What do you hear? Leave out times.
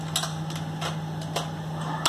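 Nerf foam-dart blaster firing.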